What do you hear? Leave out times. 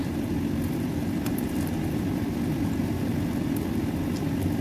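Whitebait patties sizzling in oil in a nonstick frying pan, over a steady low rumble.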